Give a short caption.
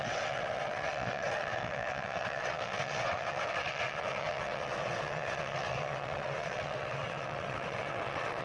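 Airliner engines running loudly and steadily, with a faint steady hum under the roar.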